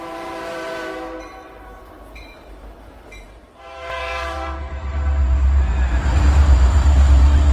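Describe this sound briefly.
Indiana Rail Road EMD SD90 freight locomotive sounding its multi-chime air horn in four blasts, the third the longest.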